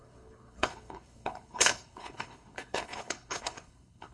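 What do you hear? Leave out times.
3D-printed plastic puzzle pieces clicking and clacking against each other and the plastic tray as they are slid and pressed into place.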